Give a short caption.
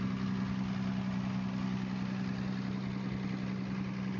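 Diesel generator engine running steadily with an even low hum, fed a mix of diesel and pipeline natural gas by a dual-fuel fumigation system.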